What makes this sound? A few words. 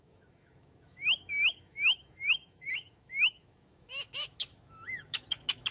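parakeet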